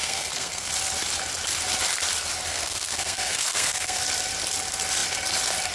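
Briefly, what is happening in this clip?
Traxxas TRX-4 K10 1/10-scale RC crawler driving.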